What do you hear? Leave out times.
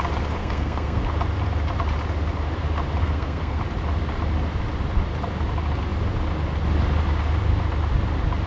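Heavy rain hissing steadily and building.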